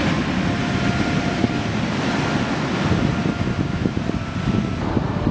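Heavy sea swell breaking and washing up a pebble beach: a steady rushing surf with a deep rumble.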